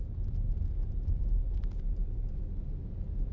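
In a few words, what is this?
car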